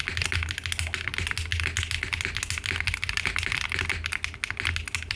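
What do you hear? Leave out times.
Fast typing on a Mode SixtyFive mechanical keyboard fitted with pre-lubed HMX Gachapon linear switches (fiberglass-rich nylon bottom housing): a deeper keystroke than a typical clacky HMX switch, with a slightly bright bottom-out.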